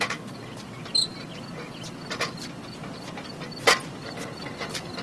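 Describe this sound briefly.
A small red child's tricycle rolling slowly on a concrete sidewalk.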